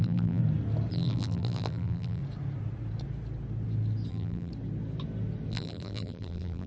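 A low, steady engine-like hum that slowly fades, with scattered faint clicks and rustles.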